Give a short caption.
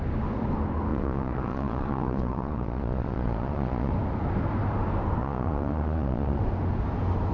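Steady roadside traffic noise, a continuous rushing, with motor vehicles swelling past and fading several times.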